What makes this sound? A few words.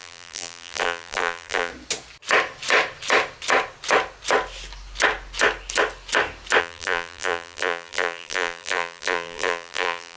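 chopping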